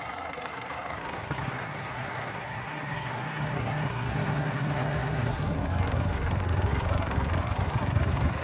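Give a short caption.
John Deere compact tractor with a front loader.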